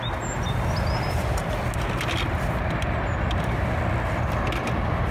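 Steady low outdoor rumble, with a few faint clicks scattered through it and a sharp knock at the very end.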